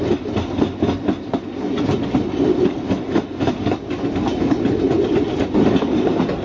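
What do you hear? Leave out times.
Narrow-gauge railway carriage running along 2 ft track, a steady rumble of wheels on rail with quick irregular clicks and clacks from the wheels over rail joints, heard from an open veranda on the moving carriage. The battery electric loco adds no engine sound.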